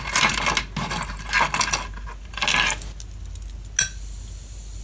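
Metal key jangling and tapping against the glass of a plasma lamp, then a sharp tick about four seconds in as it touches the glass, followed by a steady high sizzle as the discharge arcs to the key.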